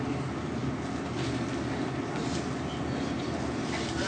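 Steady low rumble of a restaurant extraction fan drawing smoke from a tabletop yakiniku grill.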